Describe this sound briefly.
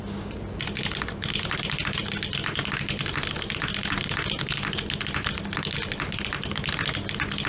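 Fast, continuous typing on a Kalam Unikorn mechanical keyboard: gasket-mounted aluminium plate with no dampening, lubed and filmed Cherry MX Brown switches and GMK keycaps.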